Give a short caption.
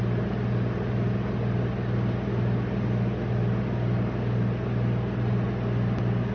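Steady low hum of a rolled-ice-cream machine's refrigeration compressor running under the frozen cold plate.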